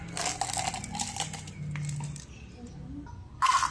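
Hard candies clicking and rattling against each other and the plastic jar as they are poured into a hand. Near the end a much louder, steady rattling buzz starts abruptly from a handheld toy.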